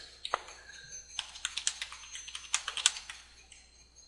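Computer keyboard being typed on: a quick, irregular run of key clicks, fairly faint.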